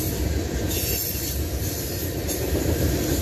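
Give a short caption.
Norfolk Southern mixed freight train's cars rolling past close by: a steady rumble of steel wheels on the rails.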